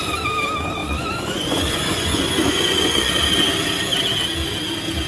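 Electric whine from a children's ride-on quad bike's motors and gearboxes as it drives. The pitch rises about one and a half seconds in and drops again near the end.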